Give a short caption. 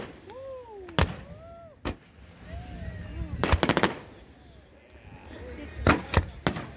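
Aerial fireworks bursting.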